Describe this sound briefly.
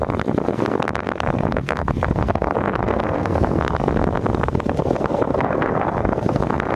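Wind buffeting the microphone of a camera carried aloft under a parasail.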